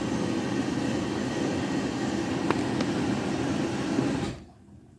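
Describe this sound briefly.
Front-loading washing machine in a high-water rinse.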